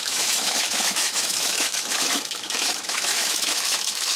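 Clear cellophane wrapping crinkling and crackling as it is handled and pulled off a camping stove: a continuous run of small, sharp crackles.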